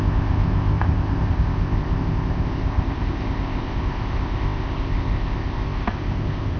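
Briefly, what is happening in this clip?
Alstom Metropolis metro train running on its elevated track, heard from inside at the front window: a steady low rumble of wheels on rail while the train brakes from about 75 to 46 km/h into a station.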